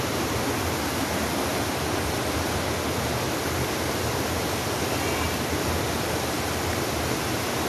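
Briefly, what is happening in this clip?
Steady rushing of a rocky mountain stream.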